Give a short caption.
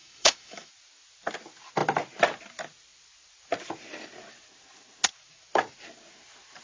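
Scattered knocks, taps and scrapes of a small box and its lid being handled, some single sharp clicks and some quick clusters of knocks.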